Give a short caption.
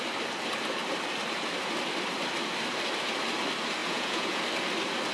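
OO gauge model of a Class 56 diesel locomotive hauling hopper wagons, running along the track with a steady rolling rattle of wheels on rail.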